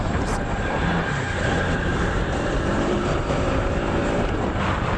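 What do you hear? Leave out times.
Bajaj Pulsar RS200 motorcycle riding on the road, its single-cylinder engine running under wind rush over the microphone.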